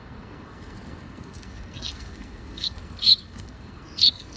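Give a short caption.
Eurasian tree sparrows chirping: scattered single chirps.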